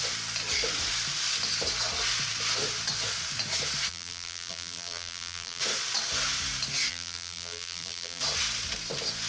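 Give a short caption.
Fried rice in ketchup sauce sizzling in a metal wok over medium-high heat, with a metal wok ladle scraping and tossing it in repeated strokes. This is the stage where the rice is dried out slightly and the flavours condensed.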